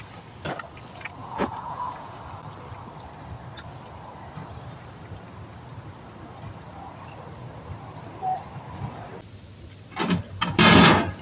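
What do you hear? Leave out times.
Crickets trilling: a faint, high, evenly pulsing chirr.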